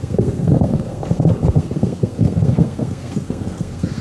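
Irregular soft knocks and rustles from a handheld microphone being handled and lowered.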